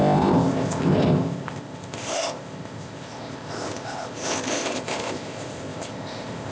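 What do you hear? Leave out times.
Cabin sound of a Kintetsu 8800 series electric commuter train as it departs a station.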